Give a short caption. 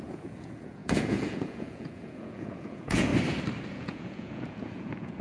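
Aerial fireworks shells bursting in a display.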